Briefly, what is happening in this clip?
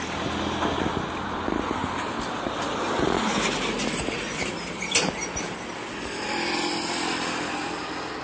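Road traffic: motor vehicles driving past close by.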